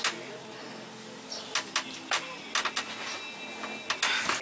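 About ten sharp, irregular clicks and taps, spaced unevenly, over faint room noise.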